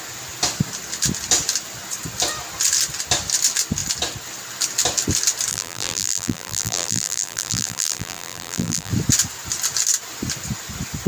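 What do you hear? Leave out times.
Plastic layers of a QiYi M Pro 3x3 speedcube turning by hand, a rapid clicking clatter in quick bursts of turns.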